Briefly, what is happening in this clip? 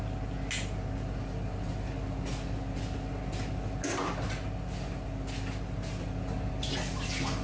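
Scattered sharp knocks and clicks of eggs being cracked into a plate and handled on the table.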